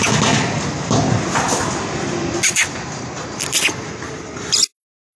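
A small parrot on a corrugated metal sheet roof, making short clusters of sharp clicking and scratching sounds about once a second over steady outdoor background noise. The sound cuts off abruptly near the end.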